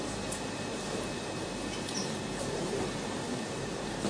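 Steady room noise in a lecture hall: a continuous low electrical hum under an even hiss, with faint indistinct background murmur.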